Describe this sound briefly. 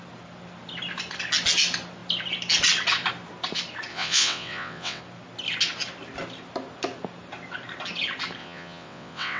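Budgerigars chattering in a cage.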